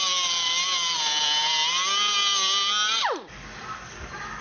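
Handheld cut-off tool with a small abrasive wheel cutting through an aluminium fuel rail. Its high whine dips and recovers in pitch as the wheel bites. About three seconds in the tool is let off and winds down in a quick falling whine.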